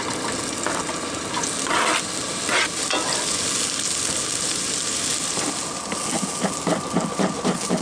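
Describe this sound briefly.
Sliced onions sizzling in hot coconut oil in a skillet on a propane camp stove.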